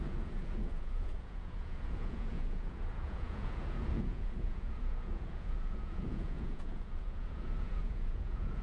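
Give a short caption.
Volvo B8R coach driving at speed: a loud, steady, deep rumble of diesel engine and road noise, with a faint wavering tone above it and an occasional knock.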